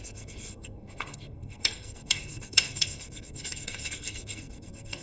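A small stiff brush scrubbing loosened paint off a Yamaha RX-King aluminium engine case in short, irregular strokes.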